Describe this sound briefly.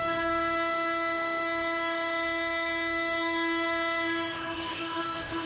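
Jigsaw cutting outlet-box openings through a plywood cabinet back.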